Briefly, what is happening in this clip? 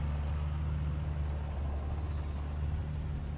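John Deere 7710 tractor's six-cylinder diesel engine running steadily as it pulls a trailed field sprayer, with a higher whine over the low engine note.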